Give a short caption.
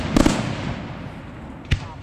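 Aerial fireworks shells bursting close by.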